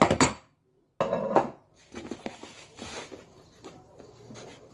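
Handling noise from cutting croissant dough with a pizza cutter and a ruler on a wooden pastry board: two loud bursts of knocking and scraping in the first two seconds, then softer taps and rustling as the cut dough is pulled apart.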